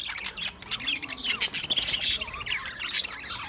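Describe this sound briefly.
A flock of budgerigars chattering, chirping and squawking all at once in a dense, continuous mix of short calls.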